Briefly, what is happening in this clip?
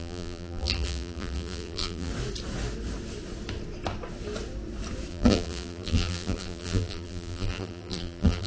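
A person chewing and eating by hand close to the microphone: irregular wet mouth clicks and smacks.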